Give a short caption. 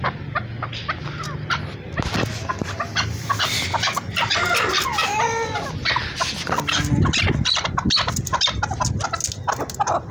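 Chukar partridge calling: a rapid series of short clucking chuk notes.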